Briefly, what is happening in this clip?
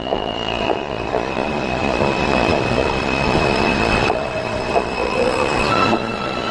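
R160A subway train pulling into the station and slowing along the platform.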